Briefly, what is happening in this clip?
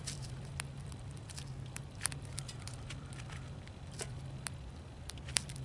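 Gray squirrel cracking and chewing birdseed and nosing through loose seed in a plastic tray.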